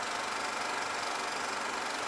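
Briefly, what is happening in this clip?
Steady whirring hiss of a film projector running.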